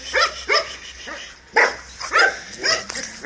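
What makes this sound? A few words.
dog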